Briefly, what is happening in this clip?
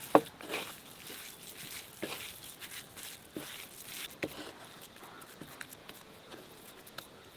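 Hand mixing minced chicken with spices in a wooden bowl: soft, wet patting and squishing with many small ticks.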